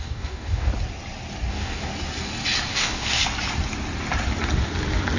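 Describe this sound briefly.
Wind rumbling and buffeting on a handheld camera's microphone outdoors, a low rumble that swells and drops unevenly.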